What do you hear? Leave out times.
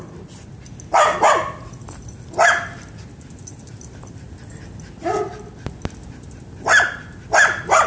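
Excited play barking: a dog barks repeatedly in short bursts of two or three barks.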